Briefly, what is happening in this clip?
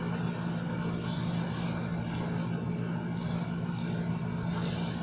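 A steady low mechanical hum, unchanging throughout, with faint rustling of tissue paper being unwrapped from a succulent.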